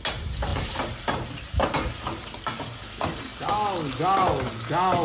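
Stainless-steel ladle stirring onions, garlic, whole spices and chillies frying in oil in a stainless-steel pot: a steady sizzle with the ladle clicking and knocking against the pot, and three short rising-and-falling squeaks near the end.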